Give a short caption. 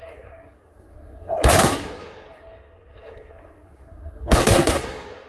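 Funeral honor guard firing party giving the three-volley rifle salute.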